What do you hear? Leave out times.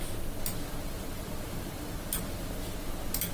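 Computer mouse clicks, about eight short sharp clicks, several in quick pairs, over a faint steady background of room noise picked up by the microphone.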